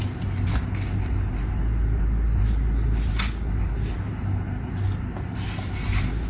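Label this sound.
flour dredging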